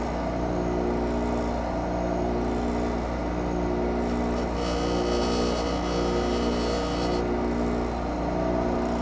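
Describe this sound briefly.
Bench grinder running with a steady motor hum.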